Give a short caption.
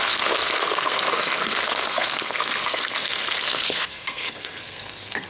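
French fries deep-frying in hot oil in an aluminium pot, the oil sizzling and bubbling hard just after the fries went in, while they are stirred with a metal spatula.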